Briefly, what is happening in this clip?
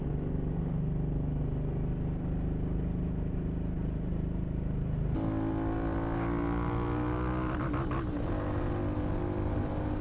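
Motorcycle engine running under way, in several spliced stretches: a steady drone for most of it.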